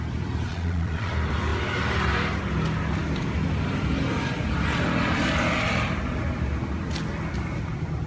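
Yamaha Jog 50's small two-stroke engine running steadily at idle on a programmable CDI ignition.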